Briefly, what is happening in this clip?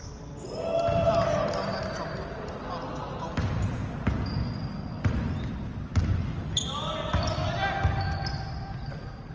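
A basketball bouncing on a wooden gym floor during play, with players' voices calling out at intervals, echoing in a large indoor hall.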